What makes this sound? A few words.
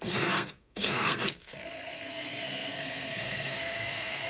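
sanding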